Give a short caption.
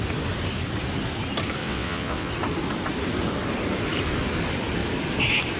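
Sea surf breaking against the rocks, with wind buffeting the microphone.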